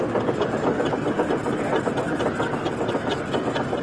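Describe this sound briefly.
Steam traction engines running, a steady mechanical noise with no clear beat.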